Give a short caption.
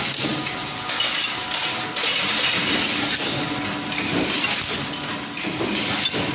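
Hot-forging hexagon-nut production line running: a continuous clatter of metal parts clinking and knocking over machinery noise, with a thin steady tone.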